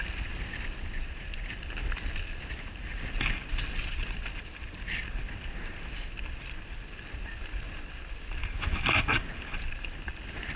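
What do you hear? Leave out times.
Mountain bike rolling down a rough stony gravel track: tyre noise and frame and drivetrain rattle over the stones, with wind buffeting the microphone.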